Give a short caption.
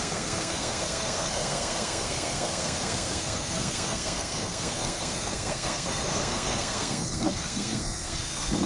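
Ryobi 1800 PSI electric pressure washer running, its motor whining steadily under the hiss of a water jet from a short gun with a 25-degree tip spraying a car's wheel and body.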